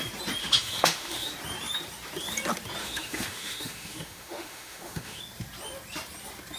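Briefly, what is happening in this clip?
Potbellied piglets scuffling about in a plastic tub bedded with wood shavings: irregular small clicks and knocks from their hooves, with many faint high squeaks.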